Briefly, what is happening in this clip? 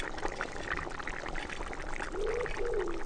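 Thick curry bubbling and popping in a cast-iron Dutch oven over hot coals.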